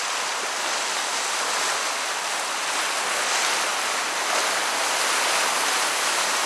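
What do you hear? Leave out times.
Whitewater river rapids rushing steadily around a kayak.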